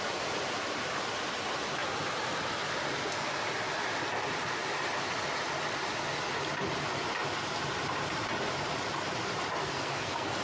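Heavy downpour: a steady hiss of rain, with scattered sharp taps, most of them between about four and eight seconds in.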